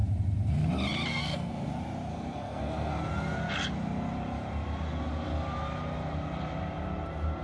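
Two drag-racing vehicles rumble at the starting line, then launch about a second in, their V8 engines revving up hard. One is a supercharged Ford SVT Lightning pickup, the other a muscle car. Their sound carries on and fades as they run away down the strip, with a rising whine and a couple of sharp cracks along the way.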